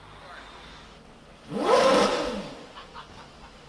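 A car passing by on the street with a short burst of engine revs about two seconds in, the pitch rising and then falling as it goes past, over a low steady hum.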